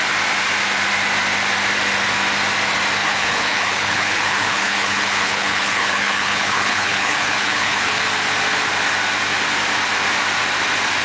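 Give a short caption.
Cork sawing machine running steadily as it slices agglomerated cork blocks: a continuous low hum with a broad, even hiss over it.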